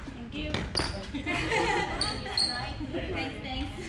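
Badminton rally: a few sharp racket hits on the shuttlecock in the first second or so, with short high squeaks of court shoes on the wooden floor, and voices talking.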